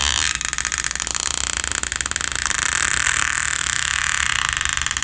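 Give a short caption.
Black Shark 2's stretch-release battery adhesive pull tab being drawn out from under the battery, creaking and crackling as the adhesive stretches, with a long squeal that falls steadily in pitch. The tab is coming out whole, freeing the battery.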